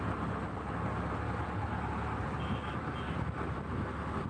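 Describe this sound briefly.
Steady road noise from a moving vehicle driving through traffic.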